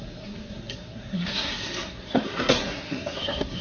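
Light clicks and rustling from hands handling papers and small equipment, with a short, steady high beep near the end.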